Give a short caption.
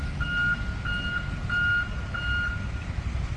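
Diesel road-construction machinery (asphalt road rollers and a paver) running steadily.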